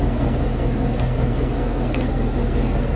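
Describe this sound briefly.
Fishing boat's engine running steadily at a low idle, an even hum that does not change.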